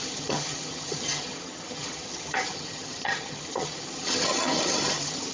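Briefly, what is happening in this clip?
Whelk meat and garlic sizzling in a non-stick frying pan while a wooden slotted spatula stirs them, tapping and clicking against the pan many times.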